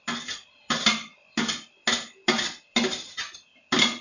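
A metal spoon scraping and clinking against a stainless steel plate in quick, even strokes, about two a second, as crumbled paneer is pushed off the plate into a pan.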